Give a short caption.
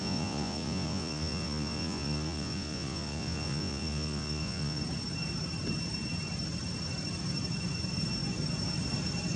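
Steady outdoor background drone with a constant high-pitched whine, broken by a few brief high chirps.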